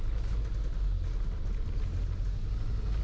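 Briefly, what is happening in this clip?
Open-top double-decker bus on the move: a steady, heavy low rumble of engine and road noise, with wind buffeting the microphone on the open upper deck.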